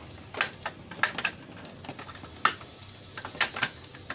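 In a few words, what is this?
plastic toy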